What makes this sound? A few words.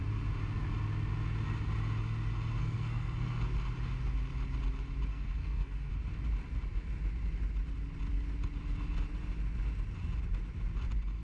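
motorcycle engine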